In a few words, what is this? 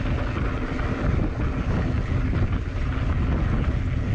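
wind noise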